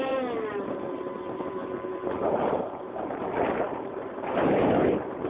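The Twinstar II model airplane's twin electric motors whine, then drop in pitch as they are throttled back about half a second in and fade out. After that, rushing air noise on the on-board phone's microphone swells in several gusts as the model glides down low over grass, loudest near the end.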